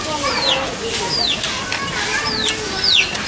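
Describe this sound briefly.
Chickens calling.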